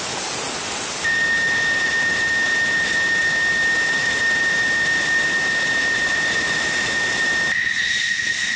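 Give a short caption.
F-16 Fighting Falcon jet engine running: a loud rushing jet noise with a steady high-pitched turbine whine.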